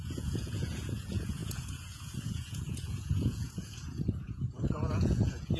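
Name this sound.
handling noise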